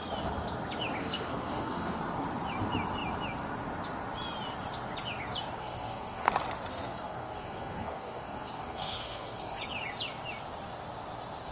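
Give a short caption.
Steady high-pitched drone of an insect chorus.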